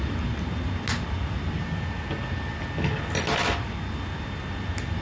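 Plastic K'nex pieces clicking as they are snapped together. There is a single sharp click, then a louder cluster of snaps about three seconds in, and two small clicks near the end.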